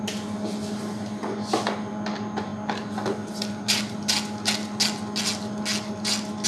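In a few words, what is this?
micropipette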